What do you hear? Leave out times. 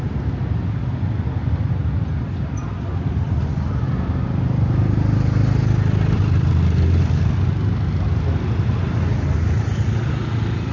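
Steady city street traffic with engines running.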